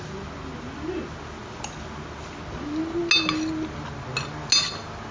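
Eating utensils clinking against dishes: a faint clink, then two sharp, ringing clinks about a second and a half apart, the first the loudest.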